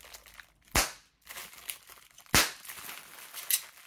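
Bubble wrap popped between the fingers: two loud sharp pops about a second and a half apart, then smaller pops near the end, with faint crinkling of the plastic in between.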